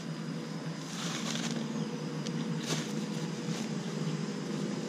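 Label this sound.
plastic bag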